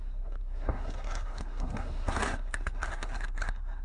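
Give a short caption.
Rustling of a jacket and crinkling of a plastic treat packet as dog treats are handled, with scattered clicks and knocks. A steady low hum runs underneath.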